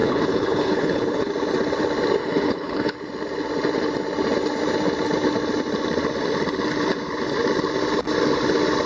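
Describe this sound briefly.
Submersible dredge pump running steadily, heard underwater as a continuous machine hum and rush while it sucks sand out of a hole in the seabed.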